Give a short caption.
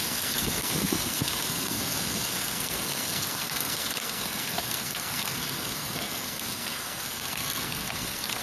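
Heavy rain falling in a steady hiss, with scattered ticks of single drops.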